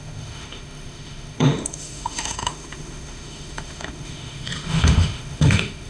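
Thick milkshake poured from a blender jug into glass tumblers, with several sharp knocks and clinks of jug and glass. The loudest come about one and a half seconds in and near the end.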